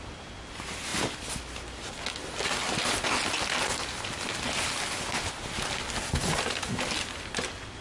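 Denim pants being handled: the stiff cotton fabric rustles and brushes irregularly as hands turn and fold the legs and cuff, starting about half a second in, with a sharp click past the middle and a soft knock soon after.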